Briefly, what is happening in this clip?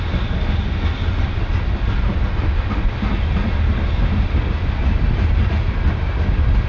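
A BNSF train rolling past, a steady heavy rumble with the clickety-clack of wheels over the rail joints.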